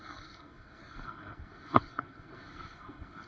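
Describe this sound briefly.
Shallow river water moving and splashing around a wading angler. Several sharp knocks stand out.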